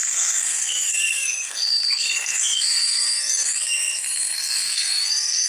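Pod of false killer whales calling underwater while feeding on a kill: many overlapping whistles, sweeping up and down in pitch, with some lower curved calls and buzzy pulsed sounds among them.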